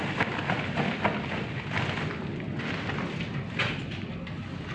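Crinkling and rustling of a plastic bag and loose debris being handled, a dense run of small crackles with one sharper crackle about four seconds in.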